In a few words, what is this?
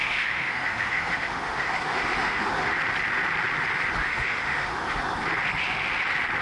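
wind noise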